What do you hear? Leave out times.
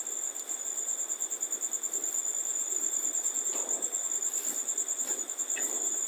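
Crickets trilling faintly at night.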